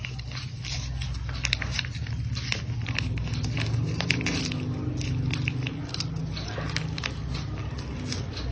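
A cat chewing and licking wet cat food, a steady run of small wet clicks and smacks, with the foil food pouch crinkling as it is squeezed out by hand.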